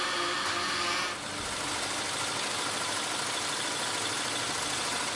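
Shoe-making machinery running: motor-driven buffing and polishing wheels and other factory machines giving a dense, steady whirring noise. The noise changes about a second in, and a high steady whine joins near the end.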